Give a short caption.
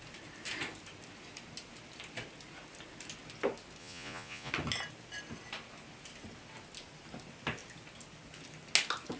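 A serving spoon clinking and scraping against dishes and a plate as food is dished up.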